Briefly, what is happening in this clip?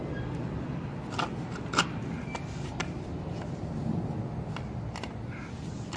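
Scattered sharp clicks and knocks of plastic wall-socket faceplates and their wires being handled as the sockets are pulled out of their wall boxes, over a steady low background noise.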